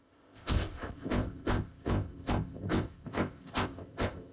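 A stick repeatedly whacking an inflatable vinyl punching bag, sharp blows about two and a half a second, starting about half a second in.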